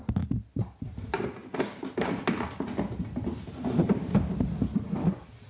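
Knocks and handling noise as a handheld microphone is set down on a counter and a full 20-litre plastic water jerrycan is gripped and heaved up off the counter, with sharp knocks near the start and a denser stretch of rough handling noise in the last couple of seconds.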